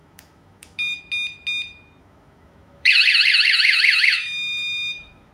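Wireless magnetic door alarm unit beeping three short times, then sounding its siren as a loud, fast warbling wail for over a second, which drops to a quieter steady beep and cuts off. The alarm is answering a press on the newly synced remote key fob, and a couple of faint clicks come just before the beeps.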